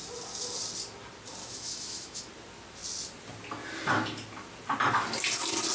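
Dovo 5/8 straight razor scraping through lather and stubble in three short, high-pitched strokes about a second and a half apart. From about three and a half seconds in, a louder run of tap water splashing into the sink.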